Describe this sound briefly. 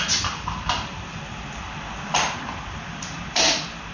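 Plastic clicks and knocks from fitting coloured caps onto LED lamps.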